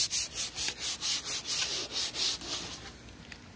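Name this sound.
sandpaper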